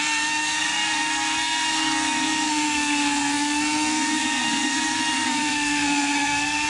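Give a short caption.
iFlight ProTek35 cinewhoop FPV drone's brushless motors and ducted 3.5-inch propellers whining steadily in flight, the pitch rising and falling slightly as it flies.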